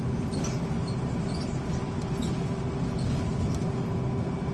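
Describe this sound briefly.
Cummins ISL9 diesel engine of a 2009 NABI 416.15 transit bus running steadily, heard from inside the bus, with a few short clicks and rattles.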